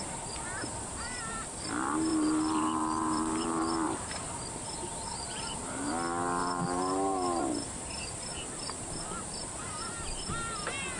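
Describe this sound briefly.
An African buffalo under attack by lions bellows in distress.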